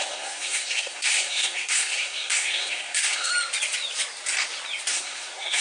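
Chicks peeping in short, arching cheeps, over and over. A sharp knock comes right at the start, and a few softer knocks follow.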